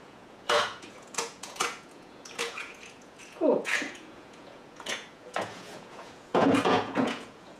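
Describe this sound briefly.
Eggs being cracked on the rim of a stainless-steel mixing bowl and emptied into it: a series of separate sharp knocks and taps.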